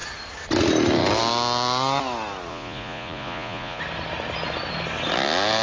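Chainsaw engine revved hard about a second in, its pitch climbing and then falling back to a lower idle, then revved up again near the end.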